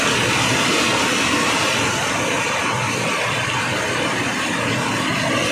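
Heavy rain pouring steadily onto a flooded road, an even hiss of rain and running water.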